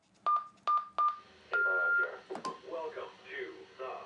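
Key beeps from a TYT TH-9800 mobile ham radio as a frequency is keyed in: a click, three short beeps in quick succession, then a longer beep a little higher in pitch and one more short beep. A low voice follows.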